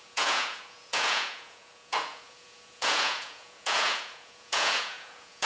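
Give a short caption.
Pneumatic air chisel hammering against the sheet steel of a car's front core support, breaking spot welds to separate the panels. One long burst comes first.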